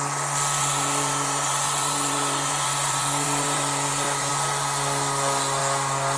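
Cordless palm sander running steadily against a polyethylene boat hull, sanding out scratches and gouges in the plastic.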